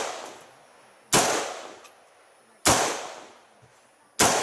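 AR-15-style semi-automatic rifle fired four times in slow, steady succession, about a second and a half apart, each shot trailing off in a long echo.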